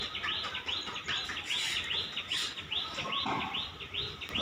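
A bird chirping over and over, a quick rising-and-falling chirp about two or three times a second, steady and fairly faint. A soft knock comes about three and a half seconds in.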